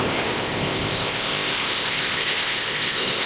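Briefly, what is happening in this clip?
Muddy floodwater rushing past below, a loud steady rushing noise with no let-up.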